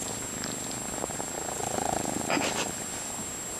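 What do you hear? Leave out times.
Kitten purring close to the microphone, with a couple of brief rustles and clicks from handling.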